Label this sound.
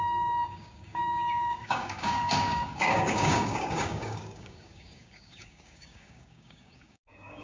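level crossing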